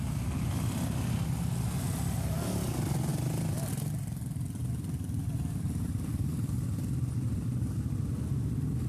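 Several dirt bike engines running, with one bike riding close past during the first four seconds.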